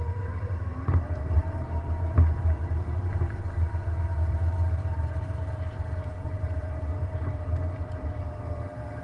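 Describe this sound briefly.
Small electric motorbike motor whining.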